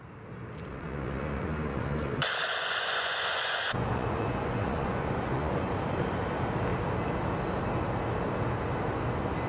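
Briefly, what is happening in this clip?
Steady low outdoor rumble of city traffic and a distant passenger train, with no distinct events.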